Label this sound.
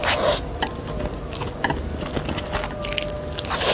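eating noodles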